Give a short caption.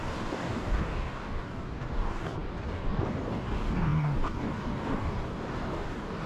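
Small waves washing up and breaking in the shallows right at the microphone, with wind rumbling on the microphone.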